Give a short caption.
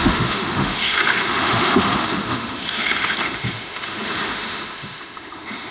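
Canoe paddling in a shallow stream.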